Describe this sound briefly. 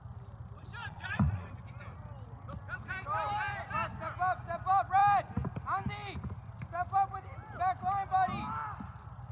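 Players and spectators shouting during a soccer match.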